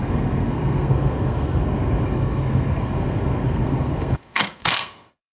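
Steady low rumble of outdoor city ambience that cuts off abruptly about four seconds in. It is followed by a camera shutter sound: two sharp clicks about a third of a second apart.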